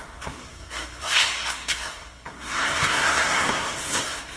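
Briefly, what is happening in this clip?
Handling noises from a car wheel and tyre being picked up off a shop floor.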